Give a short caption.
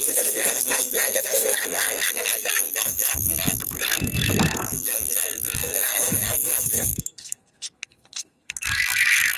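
Tsurinoya Jaguar 2000 spinning reel being cranked on a retrieve: a rapid clicking rattle from the reel's gears and handle.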